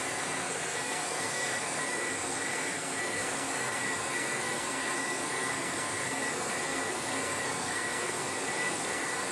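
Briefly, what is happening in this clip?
CNC laser engraving machine running as its head scans back and forth engraving a wood sheet: a steady rushing machine noise with a faint high tone that pulses on and off evenly.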